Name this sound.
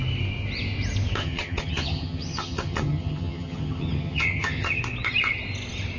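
toy packaging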